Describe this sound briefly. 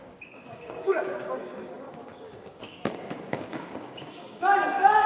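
Futsal game on an indoor court: sharp knocks of the ball being kicked and bouncing off the floor, short shoe squeaks, and players shouting, echoing in the hall.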